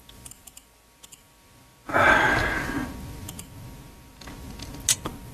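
Mostly near silence. About two seconds in, a person sighs, a breathy exhale that fades over about a second; near the end a single sharp click, the loudest sound, then a fainter second click.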